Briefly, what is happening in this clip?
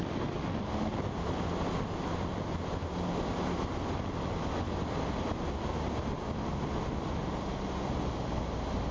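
Motorcycle engine running under way, with wind rushing over the microphone.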